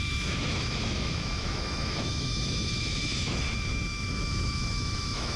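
Zip-line trolley running fast along the steel cable, with a steady high whine over heavy wind buffeting the camera's microphone.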